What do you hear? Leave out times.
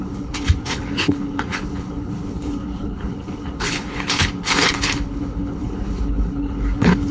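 Hands squeezing and patting raw ground beef into small patties.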